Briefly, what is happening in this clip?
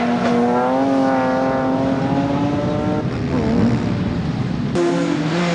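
Rallycross car engines revving hard, the pitch climbing and dropping again and again with each gearshift and lift.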